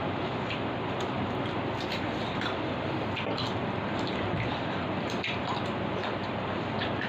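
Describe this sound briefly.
Eating by hand from steel plates: chewing and mouth smacks with scattered small clicks of fingers and food on the plates.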